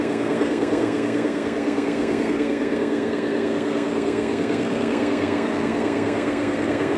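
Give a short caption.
Busy exhibition-hall noise.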